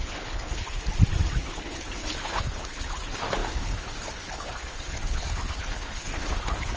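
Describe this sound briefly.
Shallow woodland stream running and trickling over stones in a steady wash of water. Uneven low rumbles come and go beneath it.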